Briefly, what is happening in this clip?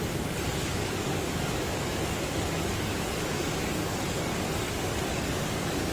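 Surf simulator running: a thick sheet of pumped water rushing steadily up the padded wave slope, a continuous even roar like a waterfall.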